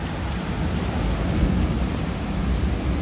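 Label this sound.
rain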